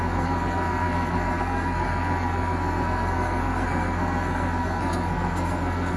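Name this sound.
tractor engine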